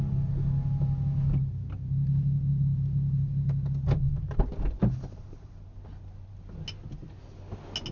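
2013 Nissan 370Z Nismo's 3.7-litre V6 idling, briefly dipping about one and a half seconds in, then switched off about four and a half seconds in with a few knocks as it stops. A handful of sharp clicks follow in the quiet cabin.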